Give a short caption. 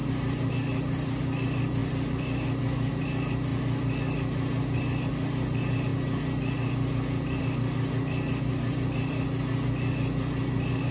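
Epilog Fusion M2 40 CO2 laser cutter raster-engraving wood: a steady loud hum of its fans and exhaust.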